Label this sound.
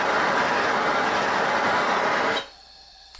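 blowtorch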